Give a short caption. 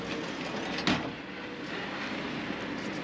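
The diesel engine of a digger-type lifting machine runs steadily while it lowers a Massey Ferguson 165 tractor on a chain.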